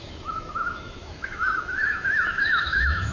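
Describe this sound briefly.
Cattle mooing.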